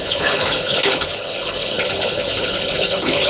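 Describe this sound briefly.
Metal spoon clinking and scraping against metal cooking pots as fried potatoes are scooped from a kadai into a pressure cooker: a few sharp clinks.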